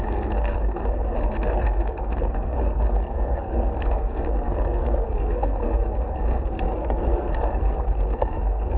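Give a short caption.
Mountain bike ridden over gravel and dirt tracks, heard through a bike-mounted action camera: a steady loud rumble of wind and road buffeting on the microphone, with tyre noise and scattered rattling clicks from the bike.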